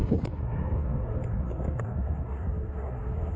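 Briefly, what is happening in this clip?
Steady low rumble of riding, with wind buffeting the microphone.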